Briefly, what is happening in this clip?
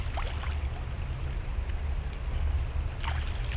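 River water running over rock with a steady low rumble, and a few brief splashes as hands rinse a lambari in the current.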